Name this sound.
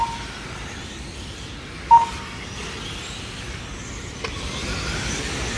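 RC truck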